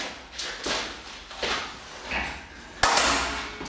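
Metal clicks and clanks of an EZ curl bar being clipped onto the two low cable pulleys of a Finnlo Maximum FT1 cable station, with one louder clank about two and a half seconds in.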